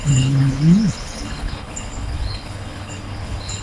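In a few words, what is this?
person eating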